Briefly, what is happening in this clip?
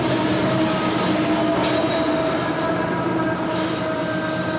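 Freight train of open-top coal cars rolling past close by: steel wheels clicking over the rail joints and squealing on the rails.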